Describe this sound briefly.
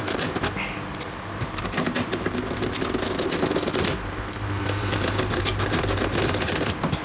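Screwdriver driving the power supply's mounting screws into a steel computer case: irregular metallic clicks and taps in small clusters.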